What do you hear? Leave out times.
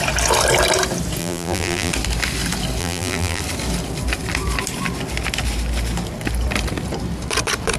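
Water poured into a stainless steel pot. Scattered clinks follow.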